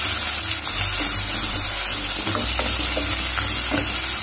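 Freshly chopped onion sizzling in hot oil with cumin and mustard seeds, stirred with a spatula in the pot, with a few faint scrapes. This is the first frying of the onion for a masala base.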